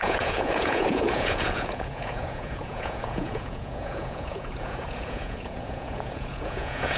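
Handling noise on a body-worn camera: a sharp knock right at the start as a hand brushes against it, followed by rustling of clothing. Then a low steady wind rumble, with more rustling near the end.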